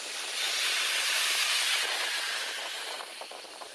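Boeing 737-800's CFM56 jet engines at taxi power, heard as a rushing hiss that swells over about the first two seconds and then slowly fades as the aircraft turns past.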